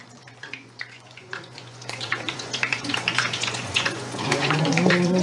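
Flour-dusted shelled mussels deep-frying in a pot of hot oil: a sizzle full of popping crackles, sparse at first and growing denser and louder about one and a half seconds in.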